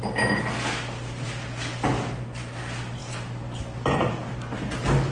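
Handling noise: four light knocks and clinks of hard objects, two with a brief high ring, over a steady low hum.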